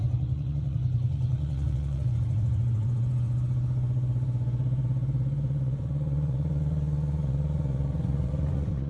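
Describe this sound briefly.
AMC Matador's V8 engine pulling under acceleration.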